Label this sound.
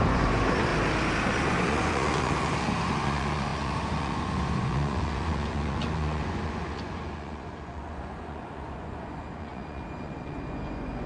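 street traffic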